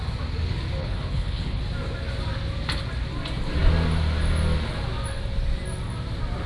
塘岐村, Beigan Township - In the Street
In the Street, A small village
福建省, Mainland - Taiwan Border